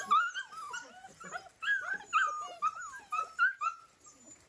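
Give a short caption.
A litter of seven-week-old Australian Labradoodle puppies whining and yipping together, many short high calls overlapping.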